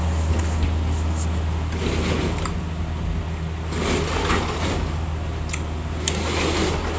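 Soft chewing and mouth sounds of eating a banana, with a rustle of the peel being pulled back near the end and a few sharp little ticks, over a steady low hum.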